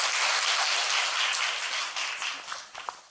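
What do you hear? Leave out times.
A large audience applauding.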